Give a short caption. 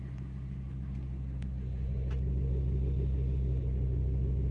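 Ford Triton 6.8-litre V10 engine idling with a steady low rumble.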